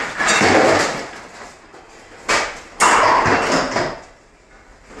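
Heavy seas slamming into a ship in a storm, heard from inside the bridge: two surges of crashing, rushing water, with a sharp knock just before the second, louder one.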